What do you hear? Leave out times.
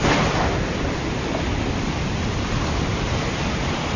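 Storm at sea: a steady, loud rush of wind, rain and surf, with about eight brief surges of breaking waves.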